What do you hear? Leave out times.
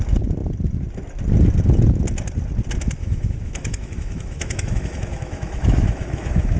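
The 5.5 hp JAP 5 engine of a Trusty two-wheeled tractor running, its loudness rising and falling unevenly.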